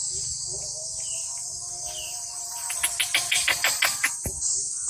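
Steady high-pitched drone of insects, broken about three seconds in by a rapid run of eight or nine sharp chirping calls from a bird, lasting just over a second.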